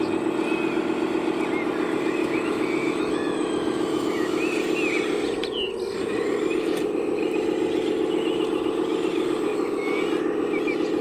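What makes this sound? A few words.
RC model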